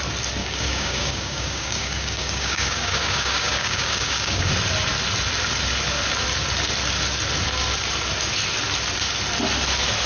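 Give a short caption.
Hot oil sizzling steadily around raw grated-potato kabab patties shallow-frying in a frying pan.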